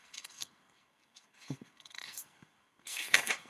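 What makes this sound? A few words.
book pages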